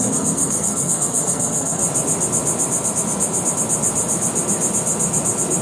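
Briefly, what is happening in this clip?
A steady, high-pitched chorus of insects buzzing with a fast even pulse, over a faint low background hum.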